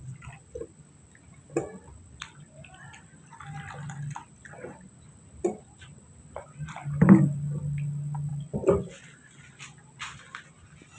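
Water dripping and a hand swishing in a plastic washbasin, with scattered light clicks and knocks of a kettle and basin being handled; the loudest knocks come about seven and nine seconds in.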